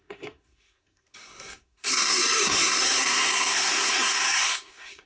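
Cordless drill running at a steady speed for nearly three seconds, starting about two seconds in, as it drills a hole in the end of the cart deck's rail. A few light handling clicks come before it.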